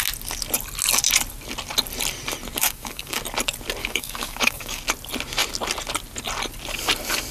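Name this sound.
eating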